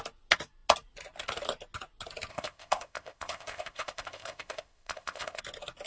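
Typing on a computer keyboard: a quick, uneven run of key clicks, several a second.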